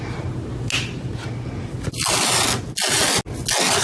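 Yellow masking tape being pulled off its roll in three quick strips, each a short rasping unroll, to tape a watercolor sheet down. A single sharp click comes about a second in.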